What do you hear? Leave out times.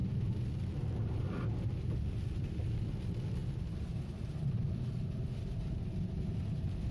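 Car driving through a rainstorm, heard from inside the cabin: a steady low road and engine rumble with rain on the car.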